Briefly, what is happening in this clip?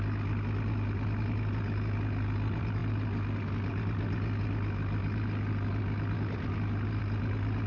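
A steady low mechanical hum that holds the same level throughout.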